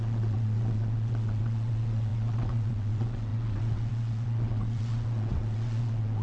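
Outboard motor driving a small speedboat at speed, a steady low drone, with wind noise on the microphone and water rushing past the hull.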